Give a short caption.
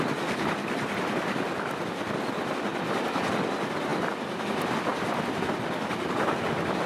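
Train hauled by the steam locomotive 01 202, heard from an open carriage window while running at speed: a steady rush of running noise and wind with the clickety-clack of wheels on the rails.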